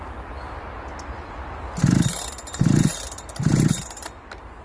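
Clone chainsaw being pull-started: three short bursts about a second apart, each with a rasp, as the starter is pulled.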